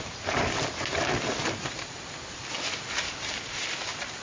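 Ears of corn in the husk dropped into a woven plastic sack: three sharp rustling thuds in the first second and a half, then softer rustling of husks and plastic as more ears are handled.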